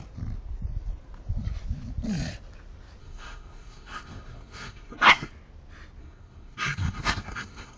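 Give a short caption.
Dogs playing with a toy: scuffling and many short, sharp sounds, with a few louder short barks.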